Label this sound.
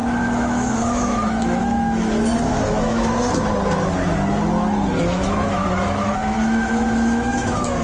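car engine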